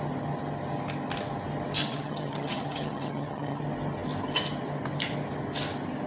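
Close-up eating sounds: wet chewing and lip smacks, with a few short sharp clicks, as food is eaten with the fingers. A steady low hum runs underneath.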